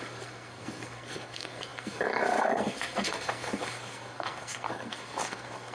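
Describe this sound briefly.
A four-and-a-half-week-old rat terrier puppy vocalizing in short bursts.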